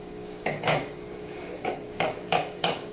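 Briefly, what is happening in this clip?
Wine glass base knocking against a wooden table as the glass is swirled on the tabletop.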